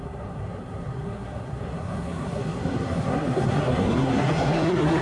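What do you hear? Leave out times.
Electric trains running past: an 813 series electric multiple unit's running noise fades away, and after a quieter stretch a long 415 series electric train approaches and passes close. The passing brings wheel clatter on the rails and a steady low hum.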